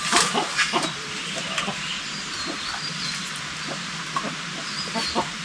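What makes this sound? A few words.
chicken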